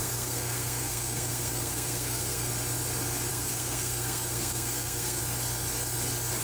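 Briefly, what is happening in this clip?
Gravity-feed airbrush spraying paint, a steady hiss of air and paint over a steady low hum.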